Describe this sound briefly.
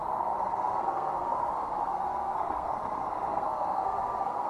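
Light aircraft's piston engine and propeller running steadily at idle on the ground, heard from inside the cockpit.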